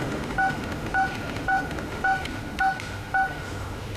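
Jio Bharat keypad phone's key beeps: faint short two-note beeps, a high note then one an octave lower, repeating about twice a second as the navigation key is pressed, then stopping near the end.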